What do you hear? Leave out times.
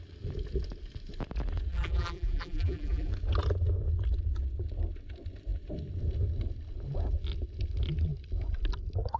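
Underwater sound picked up by a GoPro Hero 8 in its housing.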